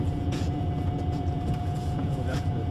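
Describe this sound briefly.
A VDL Citea LLE 120 city bus under way at a steady speed: its diesel engine drones evenly with a constant high whine over it, and short clicks and rattles come and go.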